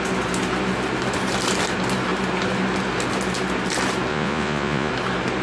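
Scattered crinkles and crackles of a Xtra Hot Cheetos chip bag being handled and reached into, over a steady low hum.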